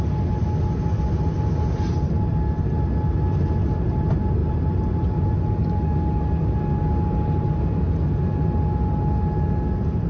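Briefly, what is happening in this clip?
Cabin noise of a Boeing 787-9 during its takeoff roll and lift-off, heard over the wing: the jet engines at takeoff thrust give a loud, steady rumble with a steady whine above it.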